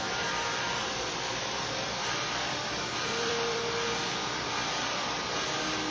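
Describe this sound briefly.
Electric hair clippers running steadily with a constant buzzing hum.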